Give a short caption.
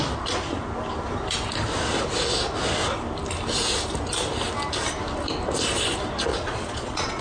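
Eating sounds: chopsticks clicking and scraping against a ceramic bowl in irregular taps, with close-miked chewing of rice and coated pork in between.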